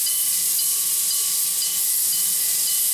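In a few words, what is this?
steam locomotive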